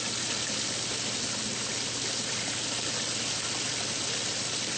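Steady hiss of running water, with a faint steady low hum underneath.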